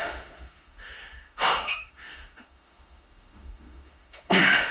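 A man breathing out hard with the effort of lifting a barbell overhead with one arm: a short breath out under two seconds in, then a louder, sharper one near the end.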